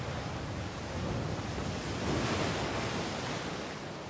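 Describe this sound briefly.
Sea surf.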